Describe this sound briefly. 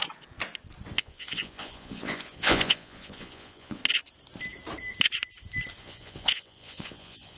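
Keys jangling and gear clattering in short, irregular rattles and clicks.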